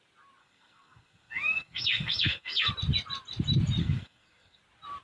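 A bird calling: a quick run of sharp falling chirps starting about one and a half seconds in, over low background noise.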